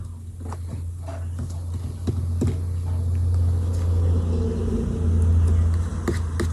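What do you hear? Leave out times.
Hands working slime.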